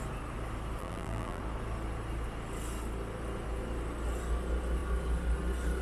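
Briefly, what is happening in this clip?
Road traffic on a multi-lane street, vehicles passing steadily.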